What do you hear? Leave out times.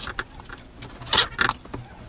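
Carving knife and carving fork working through a cooked beef pot roast on a wooden cutting board: irregular clicks and taps of the blade striking the board, with light metallic clinks.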